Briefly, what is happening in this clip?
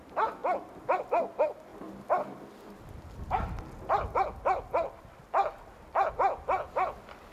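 Moose-hunting dog barking in quick runs of several barks with short pauses between them: a loose hunting dog baying at a moose it has found.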